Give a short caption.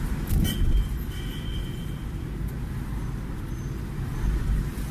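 A car driving through city traffic, heard from inside the cabin.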